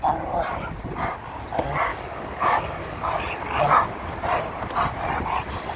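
Rottweilers making short, repeated play vocalizations, about two a second, as they tussle over a tire.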